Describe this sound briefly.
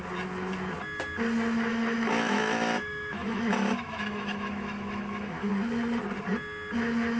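Goofoo Cube 3D printer running, its stepper motors whining as the print head moves. The pitch rises and falls with each move.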